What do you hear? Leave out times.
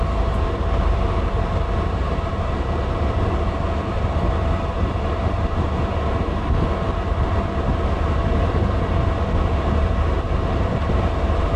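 Small plane's engine droning steadily, heard from inside the cabin as the plane taxis.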